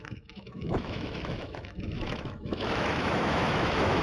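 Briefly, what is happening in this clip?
Wind rushing and buffeting over the microphone of a camera carried aloft by a kite.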